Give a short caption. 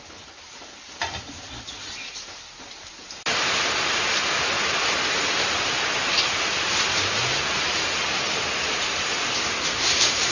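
Two sharp chops of a cleaver through goat meat onto a wooden chopping block.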